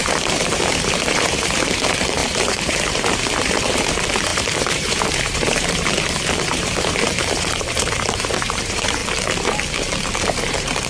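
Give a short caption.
Steady rain falling, a dense, even patter of drops.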